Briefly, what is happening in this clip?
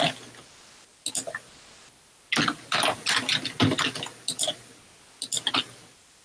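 Computer keyboard keys and mouse buttons clicking in scattered, irregular clusters, with silence between strokes.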